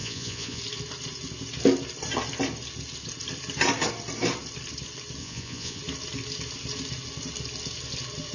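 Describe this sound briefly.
Garlic cloves and whole spices sizzling in hot oil in an aluminium pressure cooker: a steady hiss.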